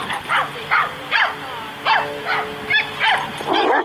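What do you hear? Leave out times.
Great Danes play-fighting.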